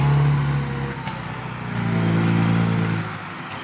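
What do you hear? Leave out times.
Loaded dump truck's diesel engine revving hard under load as the truck labours through loose sand.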